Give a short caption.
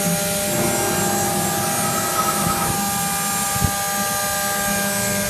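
ino XP 6000 CNC aluminium profile machining centre running, its spindle giving a steady whine as it machines an aluminium profile.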